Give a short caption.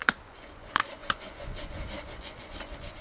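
A wooden pole and stones handled by hand.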